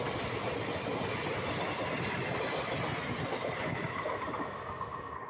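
Express passenger train running at speed, heard from an open coach doorway: loud rushing noise and the clatter of wheels over the rail joints, with a faint steady high whine underneath.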